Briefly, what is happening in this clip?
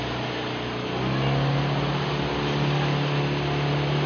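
Outboard motor of a coaching launch running steadily under a constant hiss of water and wind.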